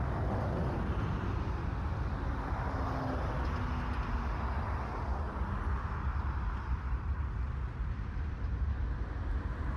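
Road traffic: a flatbed work truck and cars driving past, a steady traffic noise that swells over the first few seconds and eases after about six, over a constant low rumble.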